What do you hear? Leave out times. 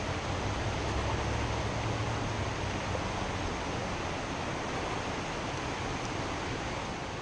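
Creek water rushing steadily over rock ledges, a constant even hiss of flowing water.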